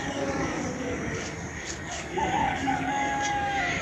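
A rooster crows once, faintly, starting about two and a half seconds in: a wavering start, then a long held note.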